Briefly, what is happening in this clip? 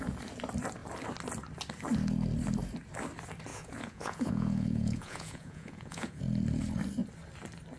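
Nano American bully puppies nursing on their mother.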